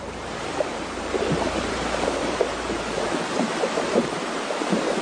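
Fast, shallow stream rushing over rocks, with many small splashes throughout.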